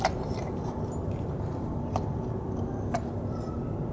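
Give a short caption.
Starter motor parts being scrubbed with a paintbrush in a plastic tub of solvent.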